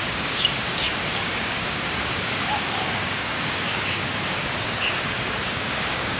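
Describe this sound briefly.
Steady rushing outdoor background noise.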